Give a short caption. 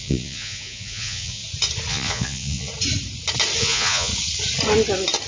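Goat meat frying and sizzling in a kadhai while a perforated metal ladle stirs it, scraping against the pan.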